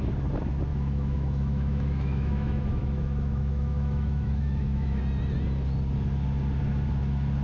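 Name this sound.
vehicle engine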